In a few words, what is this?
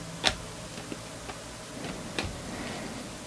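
trading cards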